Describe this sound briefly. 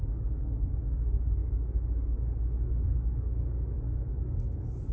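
Steady low rumble of a car driving, its engine and tyre noise heard from inside the cabin.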